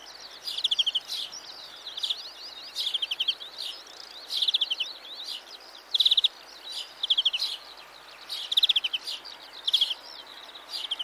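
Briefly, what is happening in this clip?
European greenfinch singing.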